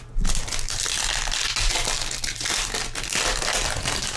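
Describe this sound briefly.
Trading-card pack wrapper being torn open and crinkled.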